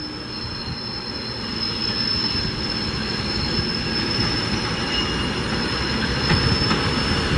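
SEPTA Broad Street Line subway train (Kawasaki B-IV cars) rolling slowly around a curve, its wheels giving a steady high-pitched squeal against the rails over a rumble that grows louder as it approaches, with a few wheel knocks near the end.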